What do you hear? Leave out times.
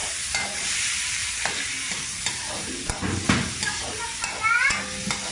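Sliced onions and tomatoes sautéing in oil in a wok: a steady sizzle, with a metal spatula scraping and clicking against the pan many times as they are stirred.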